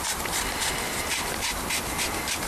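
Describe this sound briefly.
Plastic rear section of a 13-pin euro towing plug being screwed onto the plug body by hand.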